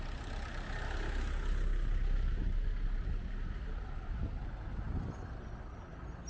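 A minibus drives past close by. Its engine and tyre noise grows louder, peaks, then eases off.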